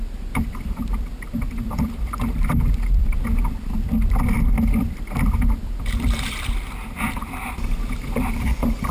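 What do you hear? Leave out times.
Irregular knocks and bumps of gear being handled on a plastic sit-on-top fishing kayak, over an uneven low rumble.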